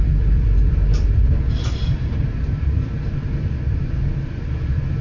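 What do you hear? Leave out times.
Steady low rumble of a passenger train heard from the driver's cab, with scattered sharp clicks.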